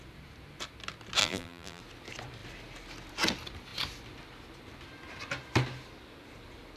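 Cardboard box being opened by hand: flaps pulled open and handled, with a handful of sharp knocks and scrapes of cardboard, the loudest about one and a half seconds in and again about five and a half seconds in.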